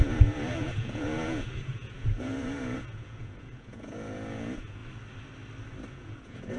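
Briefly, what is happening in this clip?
KTM 300 two-stroke dirt bike engine revving hard, its pitch rising and falling again and again with the throttle. A few clanks and knocks from the bike over rough ground.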